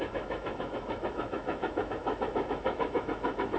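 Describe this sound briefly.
A continuous engine-like mechanical running sound with a fast, fine pulse, slowly getting quieter.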